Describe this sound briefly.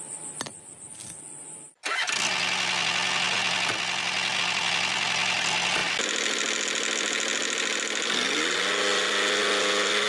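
Small engine running steadily after a quieter stretch with a high whine.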